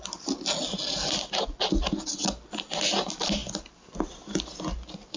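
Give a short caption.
Plastic poly mailer being cut open with a knife and handled: crinkling film, with the blade slicing and scraping along the plastic in irregular bursts.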